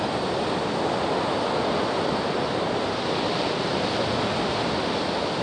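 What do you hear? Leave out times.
Rough surf breaking and washing up a sandy beach: a steady, unbroken rush of waves, with wind on the microphone.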